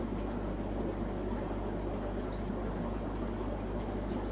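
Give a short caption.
Aquarium filtration running: a steady rush of moving water over a low, constant hum.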